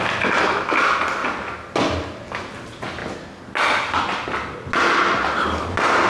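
High heels pressing down on a plastic toy car on a sandy floor: cracking and creaking plastic with heel knocks and grit crunching. The sounds come as several sudden hits, each trailing off, the loudest in the second half.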